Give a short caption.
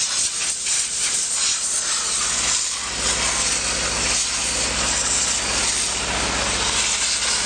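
Compressed-air blow gun with a long wand blasting chaff and dust out of a round baler's pickup and rotor cutter: a continuous loud air hiss that wavers as the nozzle moves, over a steady low hum.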